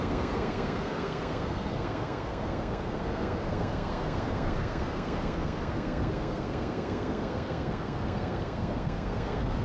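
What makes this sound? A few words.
ocean waves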